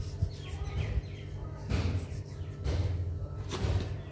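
Soft rustling of fingers stirring salt into dry flour in a bowl, over a low steady hum, with a few faint bird chirps in the background.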